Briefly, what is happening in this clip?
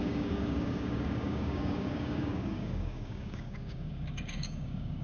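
Tracked excavator travelling on pavement: its diesel engine running under load, with the steel tracks rattling.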